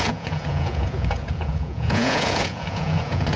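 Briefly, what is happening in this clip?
A GMC Sierra pickup's V8 runs with a cut rubber inner tube flapping on the exhaust tip. The engine rumbles low and steady, and about seven quick throttle blips each set the tube off in a loud, nasty blat.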